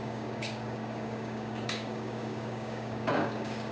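A bent steel bar set down on a table: one short knock about three seconds in, after a faint click, over a steady low hum.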